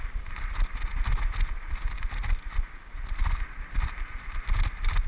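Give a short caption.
Mountain bike rolling fast down a dirt trail, heard from a camera mounted on the bike: a constant rumble of tyres and frame jolting over bumps, with wind rushing past the microphone.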